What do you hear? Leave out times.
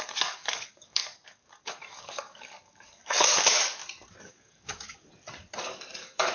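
Plastic airsoft gun being handled close to the microphone: a string of sharp clicks, knocks and rattles.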